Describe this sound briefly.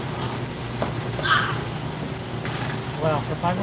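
Warehouse store ambience: a steady low hum, scattered sharp knocks and clatter, and indistinct voices.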